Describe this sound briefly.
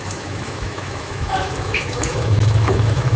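Vegetable spring rolls deep-frying in hot oil in a kadai: a soft, steady bubbling sizzle with fine crackles.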